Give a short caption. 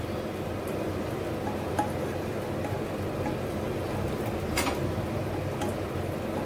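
Malpua being turned over and lifted out of sugar syrup in a saucepan with a silicone spatula.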